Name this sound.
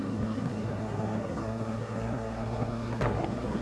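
outboard motor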